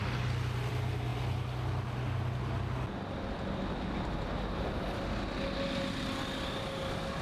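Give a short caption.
A Mercedes-Benz Citaro single-deck bus driving past close by.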